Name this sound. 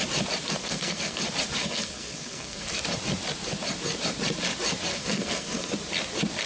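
hand saw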